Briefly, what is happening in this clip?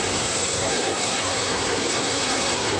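Leonardo AW139 helicopter's twin turboshaft engines and main rotor running steadily while taxiing, with a thin steady high whine over the rotor noise.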